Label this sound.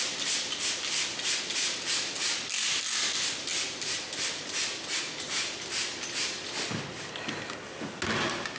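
spray bottle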